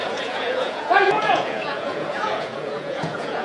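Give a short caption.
Several voices calling out and talking at a football match, overlapping.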